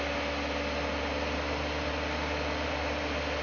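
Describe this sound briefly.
An engine on the fire-truck pumpkin cannon rig running at a steady speed, a constant low hum with a few held tones.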